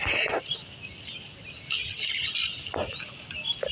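A few soft sharp clicks and rustles from hands handling fishing tackle, with a faint short bird chirp.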